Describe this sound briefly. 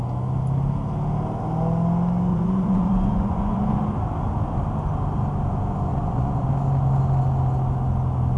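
2006 Ford Mustang GT's 4.6-litre V8, heard inside the cabin through a Pypes off-road X-pipe (no catalytic converters) and Magnaflow axle-back mufflers. The exhaust rises under acceleration, holds a steady cruising drone, eases off briefly.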